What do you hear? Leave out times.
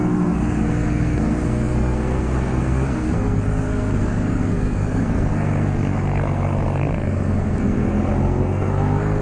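Ducati Monster 821's L-twin engine running hard at road speed. Its pitch climbs through the revs and drops back at each gear change, several times, over a steady rush of wind.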